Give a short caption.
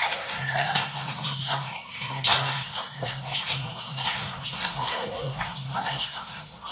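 A flock of caged white ready-to-lay pullets giving short calls and clucks, several calls spread through, with scattered small clicks and taps.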